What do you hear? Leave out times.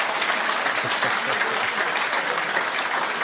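A comedy club audience applauding steadily: dense, many-handed clapping after a stand-up comedian's punchline.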